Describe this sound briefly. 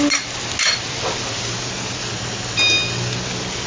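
Egg mixture sizzling steadily in a hot frying pan while a utensil stirs it.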